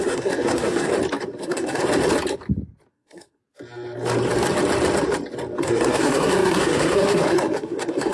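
Electric home sewing machine stitching through a folded fabric casing. It runs for about three seconds, stops for about a second, then runs again for about five seconds, briefly easing twice, and stops just before the end.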